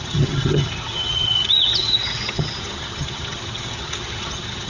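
Outdoor ambience with a short bird call, a few high whistled notes about two seconds in, and a couple of light knocks around it.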